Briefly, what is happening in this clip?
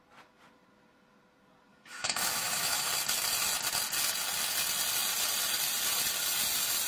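Semi-automatic MIG welder arc burning on a steel angle-iron joint, fed with 1 mm copper-coated SV08G2S wire.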